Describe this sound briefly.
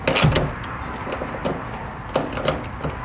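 Hand socket ratchet clicking in short irregular runs as 10 mm nuts are run down onto the studs holding the shifter boot's gasket.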